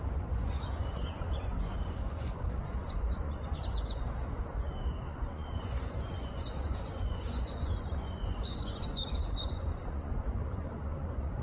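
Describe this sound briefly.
Small songbirds chirping, many short falling notes repeated again and again, over a steady low rumble, with scattered short scratchy rustles.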